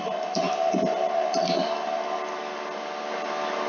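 A few keystrokes on a computer keyboard in the first two seconds, typing a search term, over a steady background hum.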